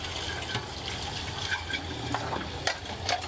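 Water running in a soba-shop kitchen over a steady low hum, with a few sharp clinks in the second half.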